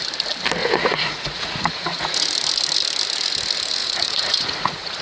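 Stream water rushing steadily over a shallow riffle, with a few scattered sharp clicks.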